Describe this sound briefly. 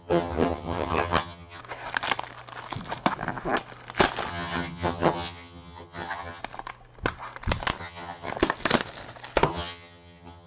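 Plastic wrapping on a sealed box of Select football trading cards being torn open and crinkled by hand.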